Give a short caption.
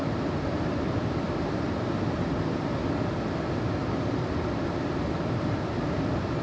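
Steady rushing of flowing creek water.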